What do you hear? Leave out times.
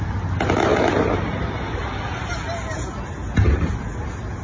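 Aerial firework shells bursting overhead: scattered booms.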